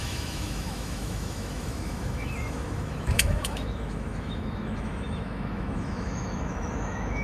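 Steady low outdoor rumble with one sharp thud about three and a half seconds in.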